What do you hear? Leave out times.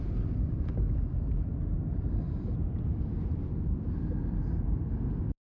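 Wind buffeting an action camera's microphone, a steady low rumble, with a few light handling knocks.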